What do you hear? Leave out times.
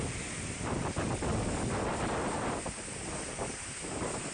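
A vehicle driving through deep flood water on a street: a loud, steady rush of tyres splashing and spraying water, mixed with wind noise on the microphone.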